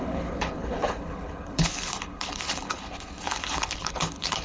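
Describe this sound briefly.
Plastic USPS Priority Mail mailer being handled and opened.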